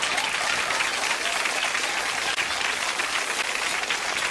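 A studio audience applauding, many hands clapping together.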